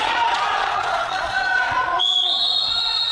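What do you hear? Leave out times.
A football being kicked on an artificial-turf five-a-side pitch, with players and onlookers shouting.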